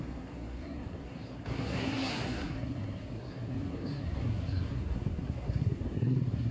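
Street traffic with a motorcycle engine running, its low rumble growing louder and pulsing in the second half. A brief hiss about one and a half seconds in.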